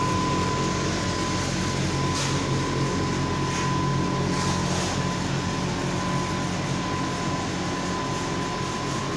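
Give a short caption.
Machinery running steadily: an even mechanical noise with a constant high whine and a low hum.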